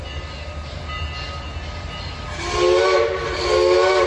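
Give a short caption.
Southern Railway 154 steam locomotive sounding its steam whistle.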